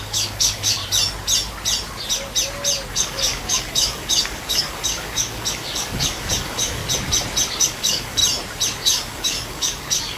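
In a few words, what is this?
bird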